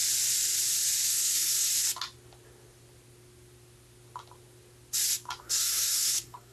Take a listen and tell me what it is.
Sound effects > Objects / House appliances
AIRBrst-Samsung Galaxy Smartphone, CU Air Freshener, Spray, Trigger Clicks Nicholas Judy TDC
An air freshener spraying with trigger clicks.